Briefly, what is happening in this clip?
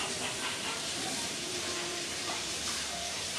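A steady hiss throughout.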